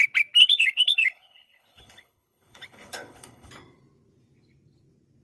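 Caged sooty-headed bulbul giving a quick run of loud, chirping call notes for just over a second, then a rustle of wings as it flutters and hops in the cage about two and a half seconds in.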